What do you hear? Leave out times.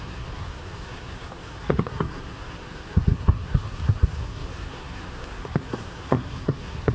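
Aerial fireworks shells bursting in a rapid string of deep booms and sharper cracks, coming in clusters of several bangs at a time.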